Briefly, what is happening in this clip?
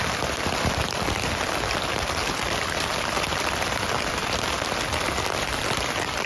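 Steady rain pattering on a tent's fabric, heard from inside the tent as a dense, even spread of drop impacts.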